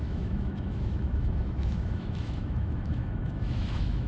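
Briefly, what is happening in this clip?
Wind rumbling steadily on the microphone, with faint small ticks and rustles of hands squeezing and shaping a mesh bag of pellets.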